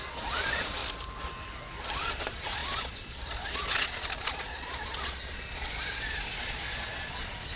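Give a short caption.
Scale RC crawler trucks driving along a muddy trail, their small electric motors and geared drivetrains whining as the tyres squelch and crunch through mud and roots.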